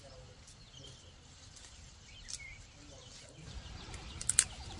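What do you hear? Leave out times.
Leafy greens being picked by hand.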